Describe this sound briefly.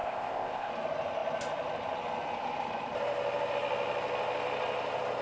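Restored 1962 FROMMIA 187 scroll saw on its first test run: its electric motor, V-belt drive and reciprocating blade mechanism run loud and steady. The machine vibrates hard because it is not bolted down to the bench.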